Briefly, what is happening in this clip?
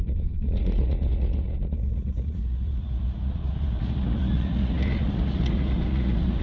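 ATV engines running as the quads ride a rough dirt trail, with scattered knocks and rattles over the bumps.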